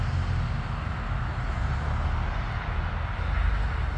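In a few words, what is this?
car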